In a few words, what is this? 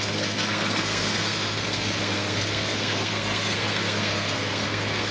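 dump truck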